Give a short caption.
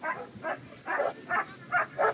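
A German Shepherd barking in a rapid, irregular series of about ten loud barks while held back before being sent on a long bite at the protection helper.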